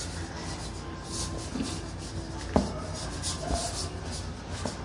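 Silicone spatula stirring and scraping flour-and-broth dumpling dough in a stainless steel mixing bowl: a run of soft rubbing strokes, with a sharper tap about three seconds in.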